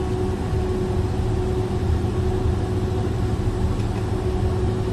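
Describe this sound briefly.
Boeing 767-400's cabin noise while taxiing: the General Electric CF6 engines at idle give a steady hum over a low rumble, heard from inside the cabin.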